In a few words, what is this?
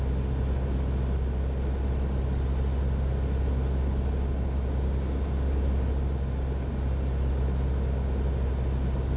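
airplane engine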